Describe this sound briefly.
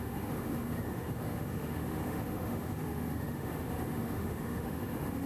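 Cabin noise of an Airbus A320-212's CFM56 jet engines climbing after takeoff, heard inside the cabin from over the wing: a loud, steady rush of engine and air noise with a low rumble.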